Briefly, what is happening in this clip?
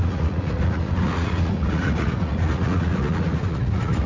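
Freight train cars rolling past: a steady low rumble with frequent irregular clicks of the wheels going over rail joints.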